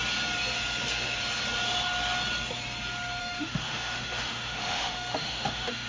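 Corded vacuum cleaner running steadily on a wooden floor, its motor giving a constant rush with a faint whine; it cuts off suddenly near the end.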